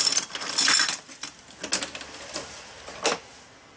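Hard plastic clattering and clicking as the latches of a Keter Connect parts organizer are undone, its lid is opened and its small red plastic bins are lifted out. There is a dense rattle at the start and again about half a second in, then a few separate knocks.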